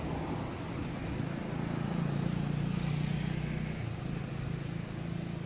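A low engine hum that swells about one and a half seconds in and eases off after four, over a steady rushing background noise.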